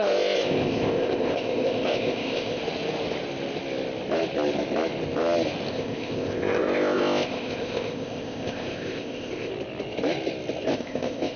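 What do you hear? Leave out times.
Dirt bike engine revving hard and easing off again and again as it is ridden around a motocross track. The pitch climbs and falls repeatedly through the gears, with rough surges of loudness.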